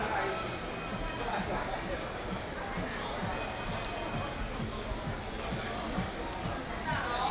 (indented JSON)
{
  "title": "Huaxi St., Wanhua Dist., Taipei City - SoundWalk",
  "date": "2012-10-31 19:17:00",
  "latitude": "25.04",
  "longitude": "121.50",
  "altitude": "15",
  "timezone": "Asia/Taipei"
}